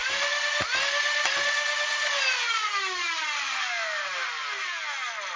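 Flywheel motors of a modified Nerf Stryfe (Neo Rhino motors) spinning with a steady whine as darts are fired: two shots about half a second in, each a sharp click with a brief dip in the motor pitch. The motors then spin down after the trigger is released, the whine falling steadily in pitch until it cuts off near the end.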